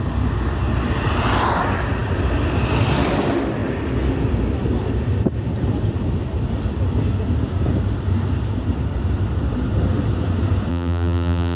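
Steady low rumble and wind noise of a moving vehicle, heard from inside at an open window. Whooshes of passing traffic swell and fade about one and three seconds in and again near the end.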